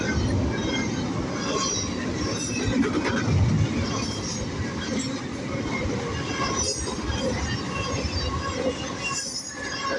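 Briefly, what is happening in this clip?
Union Pacific intermodal freight train's loaded well cars rolling past: a steady rumble of steel wheels on rail, with short high squeals from the wheels scattered throughout.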